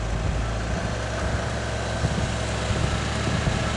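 A vehicle engine running steadily while a snow-buried SUV is towed out of deep snow.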